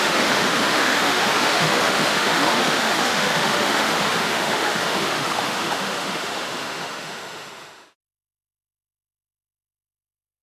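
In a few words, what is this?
water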